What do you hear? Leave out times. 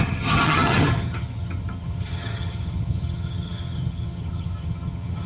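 Steady low hum.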